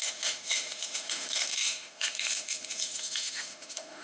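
Hard plastic toy food being handled: a toy corn cob and its plastic husk leaves clicking and scraping over a plastic bowl of toy pieces, a quick run of small clicks with a short pause a little past halfway.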